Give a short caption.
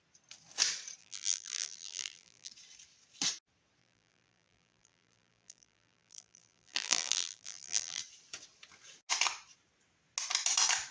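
Blue masking tape being handled, rubbed down and trimmed on a clear plastic car-window part with gloved hands.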